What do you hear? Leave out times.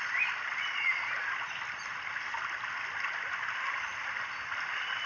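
Steady outdoor wetland ambience.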